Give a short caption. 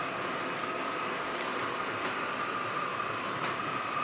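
Model train running along the track: a steady electric-motor whine over the rolling of its wheels on the rails, with a few faint clicks.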